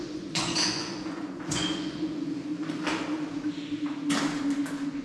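Footsteps scraping and crunching over broken ceramic tile shards and debris on a tiled floor, about one step a second, over a steady low hum.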